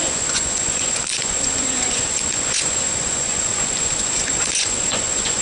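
Small metallic clicks of a hook pick and tension wrench working the pins of a brass five-pin padlock cylinder: three sharper clicks, with a few fainter ticks between them.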